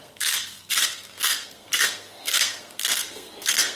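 Hand-twisted salt grinder crunching salt crystals over chips, in even rasping turns about twice a second.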